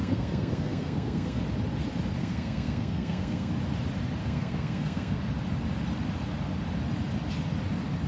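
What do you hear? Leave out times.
Hopper cars of an empty coke train rolling past in a steady rumble, with road traffic going by.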